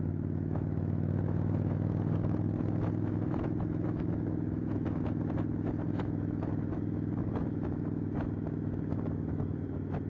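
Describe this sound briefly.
Kawasaki Vulcan V-twin motorcycle engine running steadily at cruising speed, with wind and road noise and scattered clicks.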